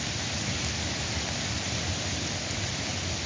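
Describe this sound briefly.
Steady rain shower falling, an even hiss with a steady low rumble underneath.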